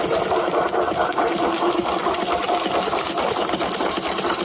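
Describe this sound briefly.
Live-steam 4-inch scale McLaren road locomotive's engine running.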